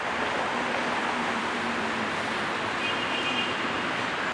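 City street ambience: a steady wash of traffic noise that drops suddenly in level a little before the end.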